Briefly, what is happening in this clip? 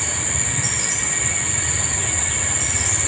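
A steady, high-pitched chorus of insects, with a faint low hum underneath.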